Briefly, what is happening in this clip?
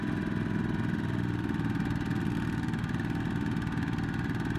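Single-cylinder diesel engine of a two-wheel walking tractor running steadily under load as it drags a trailer of rice sacks through deep, sticky mud.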